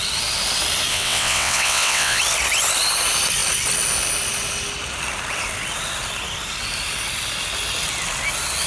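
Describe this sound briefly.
ZD Racing Raptors BX-16 1/16-scale RC buggy driving on gritty ground, its brushless motor giving a high whine that rises and falls as it speeds up and slows, over the hiss of tyres on grit.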